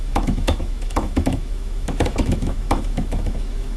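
Typing on a computer keyboard: a quick, irregular run of keystroke clicks, about four a second.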